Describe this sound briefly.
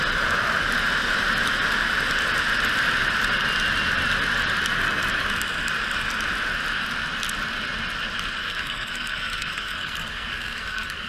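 Zip-wire trolley pulleys running fast along the steel cable: a steady high whine under rushing wind on the rider's camera.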